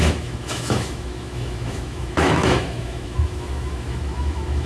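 A trail running shoe being set down into its cardboard shoebox, making a few dull knocks and thumps. The loudest is a quick pair about two seconds in.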